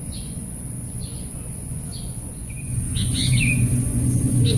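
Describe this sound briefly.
Small birds chirping, many short repeated chirps, over a steady high-pitched hiss.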